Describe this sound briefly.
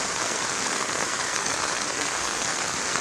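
Steady rain falling on a road and vegetation, a continuous hiss that grows louder.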